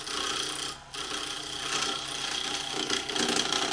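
Wen 3421 benchtop wood lathe running while an ordinary wood chisel, not a turning tool, scrapes and chews into the spinning blank to round it. The cutting noise drops briefly about half a second in and is loudest near the end, over the steady hum of the motor.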